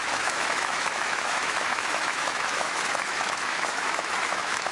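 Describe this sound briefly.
Large indoor audience applauding steadily.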